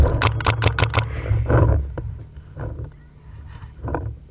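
Paintball marker firing a rapid string of about six shots, roughly five a second, in just over a second of sharp pops.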